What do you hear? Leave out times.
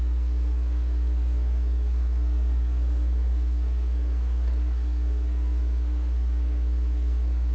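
A steady low electrical hum, with two fainter steady tones above it.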